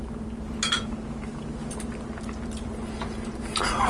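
A faint steady hum with a few small clicks, then near the end a silicone spatula starts stirring thick beef stroganoff sauce in a skillet, making a quick run of short squelches that each drop in pitch.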